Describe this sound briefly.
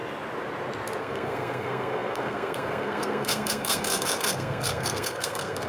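Sharp clicks and taps of plastic and metal bicycle parts being handled as a front mudguard is fitted to a suspension fork.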